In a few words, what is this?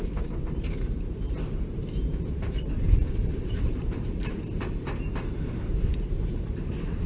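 wind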